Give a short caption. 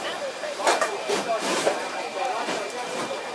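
Several people talking at once, with a few sharp knocks scattered through.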